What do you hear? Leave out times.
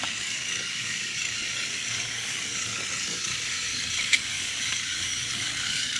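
A battery-powered toy Thomas engine's small motor and gears whirring steadily as it drives along wooden track, with a few sharp clicks.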